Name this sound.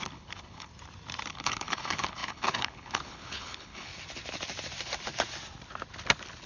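packaging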